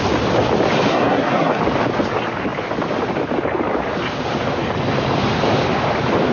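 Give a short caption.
Lava fountain erupting on Mount Etna: a continuous loud rushing noise that swells and eases, with wind buffeting the microphone.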